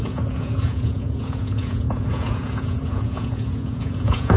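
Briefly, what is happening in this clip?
Hands squishing and kneading a wet ground-beef meatloaf mixture in a plastic mixing bowl, over a steady low hum.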